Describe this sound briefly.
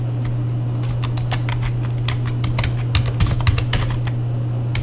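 Typing on a computer keyboard.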